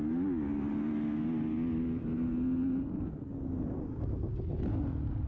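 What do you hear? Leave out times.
Dirt bike engine pulling away and running at high revs.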